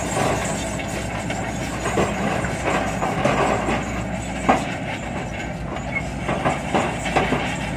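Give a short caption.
Dump truck's diesel engine running steadily while its bed tips.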